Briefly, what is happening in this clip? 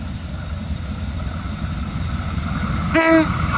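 A diesel locomotive hauling passenger coaches approaches, its low rumble growing steadily louder.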